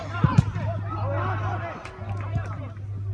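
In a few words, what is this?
voices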